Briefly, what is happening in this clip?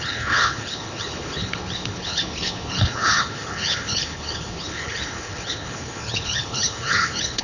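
Birds calling throughout.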